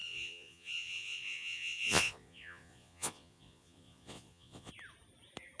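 A frog calling: a high buzzing trill for about two seconds, broken briefly near the start. It ends in a sharp click, and then come a few more scattered clicks and a couple of short falling chirps.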